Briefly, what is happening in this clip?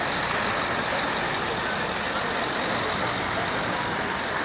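Heavy-haulage truck's diesel engine running steadily under load as it slowly tows a multi-axle low-loader carrying a 142-tonne boiler past.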